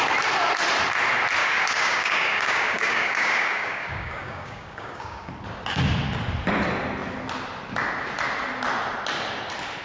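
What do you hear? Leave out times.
Table tennis ball clicking sharply off bats and the table, with voices and shouts ringing out in a large echoing hall.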